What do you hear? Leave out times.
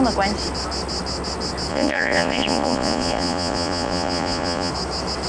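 Insects chirring in a high, steady pulsing rhythm, a summer background.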